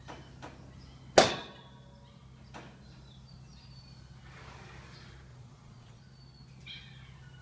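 A horse in a steel-barred stall bangs against the metal once, loudly and sharply, with a short ringing tail about one and a half seconds in. This is the mare fighting with the horse in the next stall. A few lighter knocks come before and after it, over a steady low hum.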